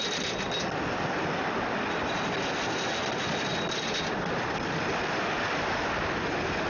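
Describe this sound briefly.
Wooden roller coaster train with Timberliner cars running at speed over its wooden track: a loud, steady rush of air and wheel rumble.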